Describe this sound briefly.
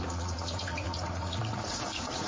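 A masala-coated pomfret sizzling as it goes into hot oil.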